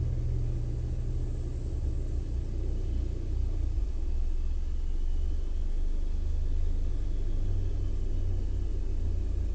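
Loud, low rumbling drone that steps down in pitch about three and a half seconds in and back up a little about three seconds later, with a faint high whine wavering slowly above it.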